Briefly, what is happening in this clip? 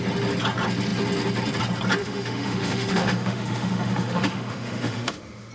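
Drill press boring a 3/8-inch hole through a metal bracket plate: the motor runs steadily under load with a dense grinding cutting noise.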